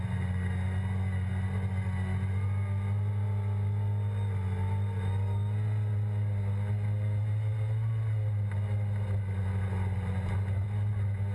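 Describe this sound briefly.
ATV (quad) engine running at speed over a sandy trail, heard from on board, with wind noise across the microphone.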